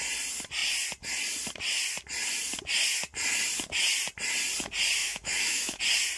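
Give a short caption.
Hand pump inflating a large vinyl inflatable duck.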